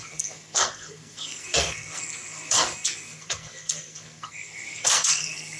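Handling noise as a ceiling fan's motor housing and light kit are carried up an aluminium stepladder: a series of light knocks and clinks, roughly one a second, the loudest pair about five seconds in, over a faint steady low hum.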